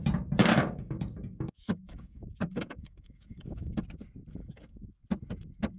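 A heavy metal valve housing set down on a steel truck bed with a few loud thunks, then irregular metal clinks and clicks as a wrench and pliers work the bolt on the separator's diaphragm assembly.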